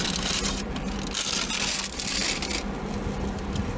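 Paper burger wrapper crinkling as the burger is handled, in two bursts: a short one at the start and a longer one from about a second in.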